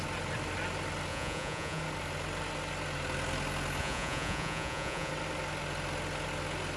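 FB110.2 backhoe loader's diesel engine running steadily while the boom and bucket move.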